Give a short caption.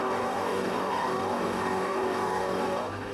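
Bench grinder motor running steadily with a homemade scouring-pad wheel.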